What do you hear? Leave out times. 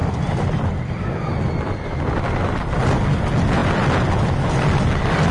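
Loud wind buffeting a rider-worn camera microphone over the low rumble of a steel family roller coaster train running down its drop and through its hills and turns.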